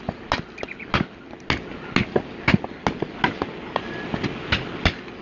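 Sharp metallic knocks, about two a second and uneven in strength, with a short ring after each: a metal tool striking a small steel blade and its socket to fit it onto its wooden handle.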